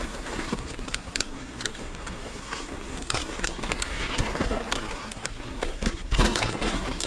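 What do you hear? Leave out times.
Mountain bike ridden fast down a dirt trail: tyres rolling over dirt and roots.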